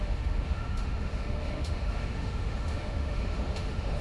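A train running across a steel railway bridge: a steady low rumble with a faint steady whine and a sharp click about once a second.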